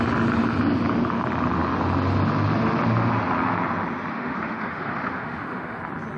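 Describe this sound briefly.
A vehicle passing by.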